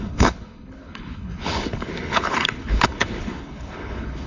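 A VSR bolt-action spring airsoft sniper rifle fires once with a sharp crack, under half a second in. About two seconds later the bolt is worked: a short rustle and clatter ending in two sharp clicks.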